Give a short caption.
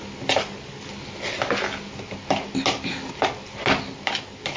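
Metal spoon stirring a thick diced sausage, tomato and cheese filling in a plastic bowl: irregular clicks and scrapes as the spoon knocks the bowl.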